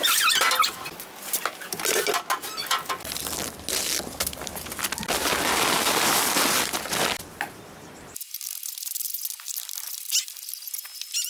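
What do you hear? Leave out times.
Loud, irregular scraping and rasping noises from hand work with cement and sand, including a paper cement bag being cut open and emptied.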